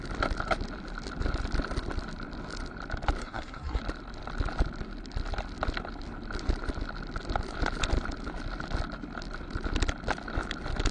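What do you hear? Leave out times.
Bicycle rattling over a rough forest trail, with dense clatter from the frame and chain as the tyres run over dirt, roots and stones.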